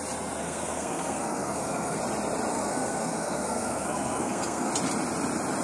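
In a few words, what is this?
stove burner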